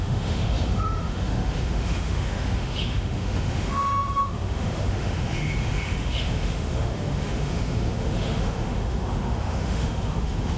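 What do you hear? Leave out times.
Steady heavy wind rumble on the microphone, with forest birds chirping here and there over it.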